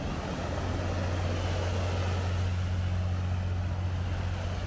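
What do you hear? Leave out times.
A steady low mechanical hum.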